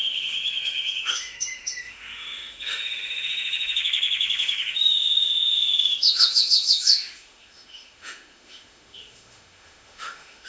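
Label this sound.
songbird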